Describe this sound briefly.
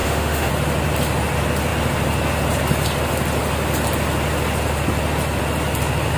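Steady machinery drone: a constant low hum under an even hiss, with a thin high whine and a few faint knocks.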